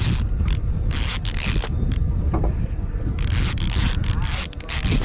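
Fishing reel clicker ratcheting in irregular spurts as a hooked fish pulls line, over low wind rumble on the microphone.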